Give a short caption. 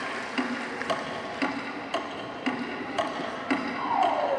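Audience applauding.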